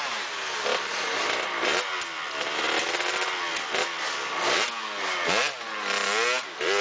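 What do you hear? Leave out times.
Two-stroke dirt bike engine revved hard over and over, its pitch climbing and dropping back with each burst of throttle as the bike is worked up over rocks and roots.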